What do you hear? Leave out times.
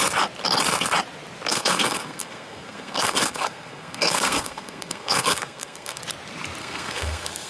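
Ferrocerium rod struck with a steel striker to throw sparks onto dry tinder.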